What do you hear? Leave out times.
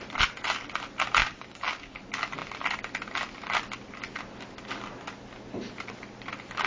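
Type A II 3x3 puzzle cube being turned by hand, its plastic layers clicking and clacking in quick irregular runs of turns with short pauses between them.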